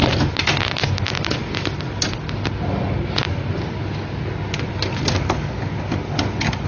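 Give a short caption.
Scattered small clicks and taps of a screwdriver and a cable being worked into the terminals of a three-phase rotary cam switch on an electrical control panel door.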